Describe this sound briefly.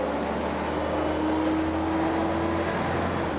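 An engine running close by, loud, over a steady low rumble.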